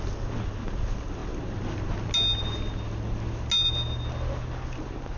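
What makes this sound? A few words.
bicycle bell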